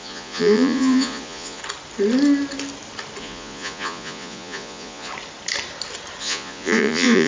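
A person chewing food with the mouth closed, with two short closed-mouth hums about a second and two seconds in, and a louder brief vocal sound near the end.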